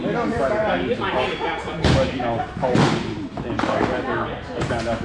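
Foam-padded boffer weapons striking in sparring: several sharp thwacks, the loudest about two and three seconds in, over people talking in a large hall.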